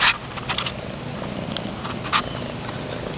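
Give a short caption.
Water hissing steadily from a leaking brass garden-hose coupling.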